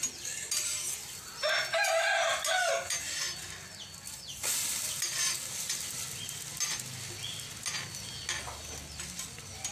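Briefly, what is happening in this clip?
Dosa sizzling on a hot black iron paper-roast tawa, a steady hiss with scattered light clicks.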